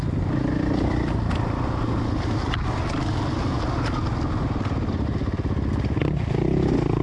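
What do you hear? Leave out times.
A 450 dirt bike's engine heard from on the bike, run hard on and off the throttle so the revs keep rising and falling, with occasional sharp knocks.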